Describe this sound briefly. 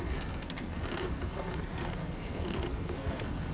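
Open boat's motor running steadily under way, with wind buffeting the microphone and water rushing past the hull.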